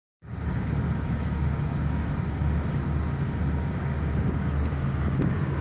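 Volvo semi truck's diesel engine idling: a steady low rumble.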